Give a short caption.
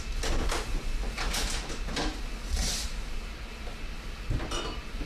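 Rummaging in an open refrigerator: an irregular series of sharp knocks and clicks as containers and the shelves are handled.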